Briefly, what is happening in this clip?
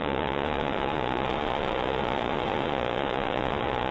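Steady rushing wind noise over the microphone of a camera mounted on an aircraft in flight.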